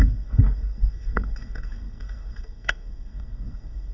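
A full-auto burst from an airsoft electric gun cuts off just after the start, followed by scattered light clicks and knocks.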